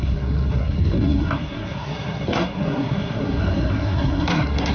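Volvo EC140EL crawler excavator's diesel engine running steadily, with a few sharp knocks from the machine: one about halfway through and a quick cluster near the end.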